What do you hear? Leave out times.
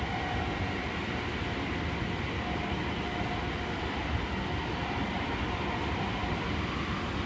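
Meitetsu 5000 series electric train running at speed, heard from inside the passenger car: steady wheel and rail noise under the traction motor whine.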